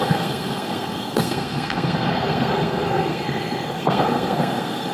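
Aerial firework shells bursting: a sharp bang about one and a half seconds in, a smaller one just after, and another about four seconds in, over a steady chorus of insects and frogs.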